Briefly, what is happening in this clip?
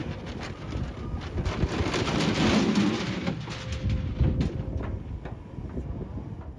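Kobelco hydraulic excavator's diesel engine running while its steel bucket digs and scrapes through dirt and broken concrete.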